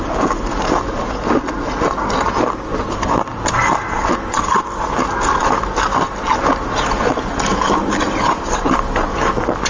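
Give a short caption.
A bare hand scraping soft frost from the walls of a freezer compartment.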